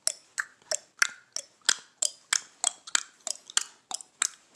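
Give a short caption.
Mouth noises imitating an engine.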